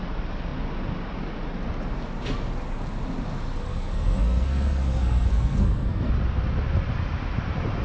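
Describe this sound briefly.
Vehicle driving along a city street: steady road noise with wind rumbling on the microphone.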